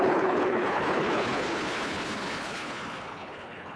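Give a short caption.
Space Shuttle orbiter gliding in unpowered to land.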